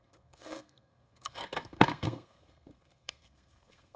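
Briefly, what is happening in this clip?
Sharpie marker drawn in several short strokes along a speed square across the ridged, textured back of a ceramic tile.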